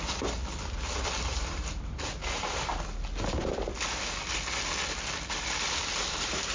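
Clear plastic bags wrapped around a pair of shoes crinkling and rustling as they are handled and pulled open, with a short knock about three and a half seconds in.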